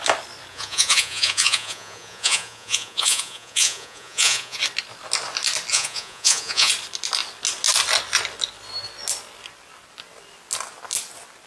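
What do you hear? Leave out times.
Irregular small clicks, crinkles and scrapes of hands working on a laptop's plastic display casing and its cables.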